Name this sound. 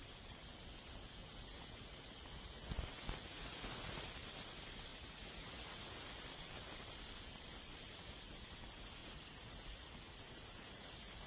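spray gun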